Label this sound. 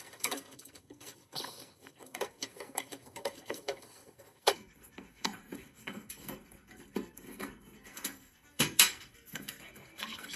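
microwave parts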